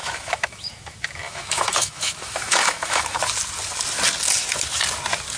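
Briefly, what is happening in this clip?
Bruder toy tractor pushed by hand through mud and shallow water: irregular splashes, squelches and sharp clicks from its tyres and body.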